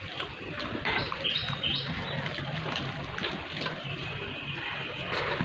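Eating by hand, with fingers mixing rice and curry on a plate and handfuls being eaten: a sharp click just after the start is the loudest sound, with a smaller one near a second in. Short high chirping calls sound in the background several times.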